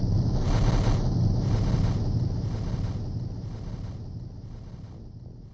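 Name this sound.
whoosh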